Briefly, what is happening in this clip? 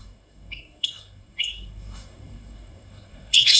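European goldfinch singing.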